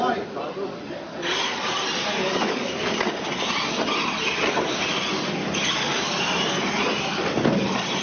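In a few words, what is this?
RC truck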